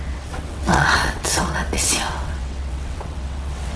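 A young woman whispering a few words under her breath about a second in, over a faint steady low hum.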